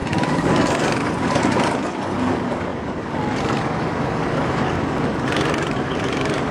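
Go-kart engines running steadily as the karts drive around the track.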